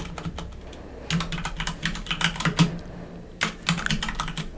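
Typing on a computer keyboard: quiet runs of key clicks with short pauses between the words, ending in one louder keystroke.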